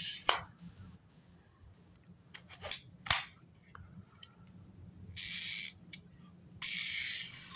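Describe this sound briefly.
Handling noise from a FED 5 rangefinder camera.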